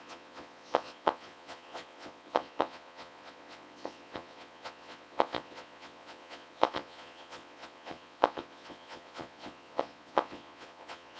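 Chef's knife chopping a mild red pepper on a cutting board: irregular sharp taps of the blade striking the board, a handful clearly louder than the rest.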